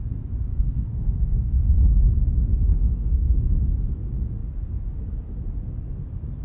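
A deep, noisy low rumble that swells about one and a half seconds in and then slowly fades away.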